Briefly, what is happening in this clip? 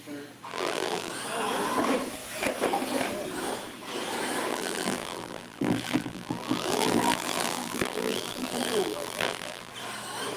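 Radio-controlled monster trucks racing on a concrete floor, their motors whining as they accelerate and run the track, mixed with voices of people talking around them.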